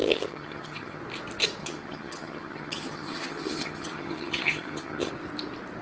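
A person biting into and chewing roast turkey drumstick meat close to the microphone: irregular short clicks and smacks of eating.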